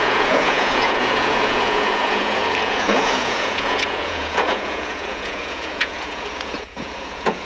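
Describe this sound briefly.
Rally car heard from inside the cabin, braking and changing down through the gears just after the stage finish. A loud, steady rumble of tyres, road and engine.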